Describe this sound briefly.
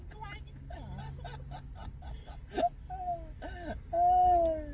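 People's voices inside a moving car, laughing and making wordless vocal sounds.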